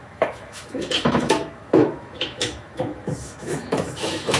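Kitchenware being handled on a counter: an irregular run of short knocks and clinks, the sharpest about one and a half seconds in.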